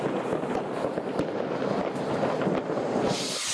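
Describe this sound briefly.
Massed New Year's Eve fireworks and firecrackers going off all around: a dense, continuous crackle of bangs.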